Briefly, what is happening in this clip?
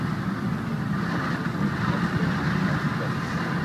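Cable car cabin travelling along its cables, heard from inside: a steady low hum and even running noise.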